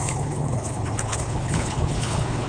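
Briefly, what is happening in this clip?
German shepherd splashing and mouthing at water in a shallow plastic tub, with scattered short splashes.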